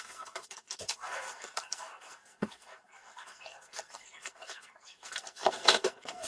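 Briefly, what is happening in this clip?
A microfiber cloth rubbing and scrubbing on a plastic trash can and its lid, giving scratchy rustling and small clicks.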